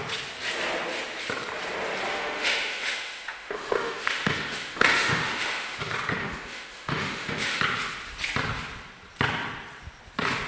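Basketball bouncing on a concrete court: irregularly spaced single thumps, roughly one every second or two.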